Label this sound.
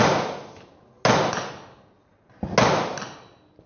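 gunshot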